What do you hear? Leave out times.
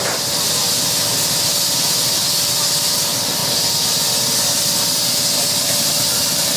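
Steady hiss of steam venting from a 1.5-inch-scale live-steam locomotive.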